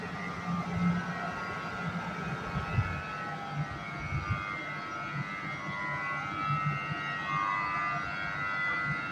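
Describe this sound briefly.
Medway electric locomotive moving slowly through the station, giving a steady whine of several held tones over a low hum.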